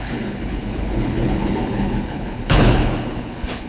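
Elevator machinery or doors rumbling with a low steady hum, then one loud thump nearly three seconds in, and a short hiss near the end.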